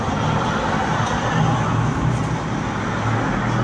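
Steady traffic rumble and urban background noise, with no distinct events standing out.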